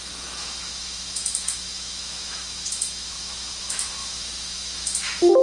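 Computer mouse clicks, a few single and in quick pairs. About five seconds in, a Windows alert chime sounds and rings out: the signal of a warning dialog box popping up.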